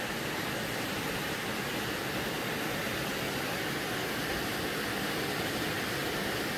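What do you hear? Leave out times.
Steady rush of floodwater streaming through a flooded town street, an unbroken wash of noise.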